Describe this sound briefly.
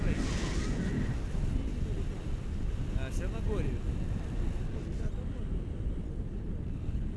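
Airflow buffeting the microphone of a camera on a paraglider in flight.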